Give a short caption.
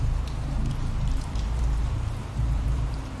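Steady rain: an even hiss with scattered drops ticking, over a low rumble that rises and falls.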